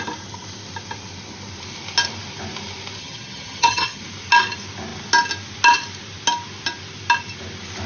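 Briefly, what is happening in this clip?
Food frying in hot oil in a kadai.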